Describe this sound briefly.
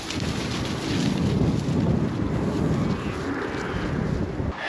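Wind buffeting an action camera's microphone outdoors, a steady low rumble rising and falling slightly.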